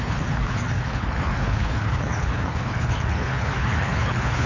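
Steady outdoor background noise: a low rumble with an even hiss over it and a few faint high chirps.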